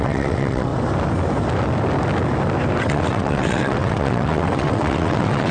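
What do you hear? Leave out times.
Wind rushing over the microphone while riding a bike: a steady, loud rumbling noise without a break.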